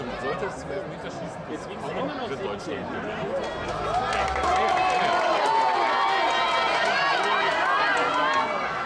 berlin, ohlauer straße: fanmeile - the city, the country & me: germany - spain 0:1 - spain wins european championship after 44-year wait
the city, the country & me: june 29, 2008